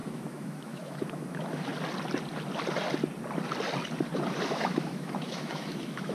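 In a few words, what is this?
water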